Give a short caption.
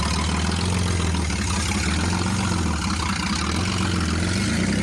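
1994 Chevrolet Cavalier's engine running close by with a steady, loud drone as the car pulls up and sits beside the listener.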